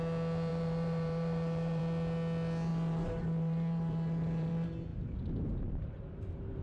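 Ship's horn sounding one long, steady, low blast that cuts off about four and a half seconds in, leaving a low rumble.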